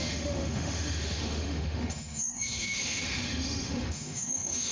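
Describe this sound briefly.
Passenger coaches of the Bikaner–Sealdah AC Duranto Express rolling past as the train departs.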